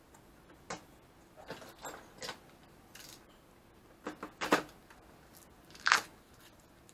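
Plastic shrink wrap on a hard case being slit and pulled open with a utility knife: short, scattered crinkles and clicks, the loudest a little past the middle and another about two-thirds in.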